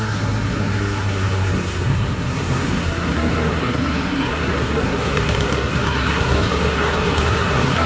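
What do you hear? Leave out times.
MTZ-50 tractor's four-cylinder diesel engine running steadily while driving its RK-185 rotary drum mower through standing lucerne.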